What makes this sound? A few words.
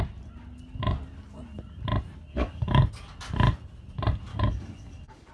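pig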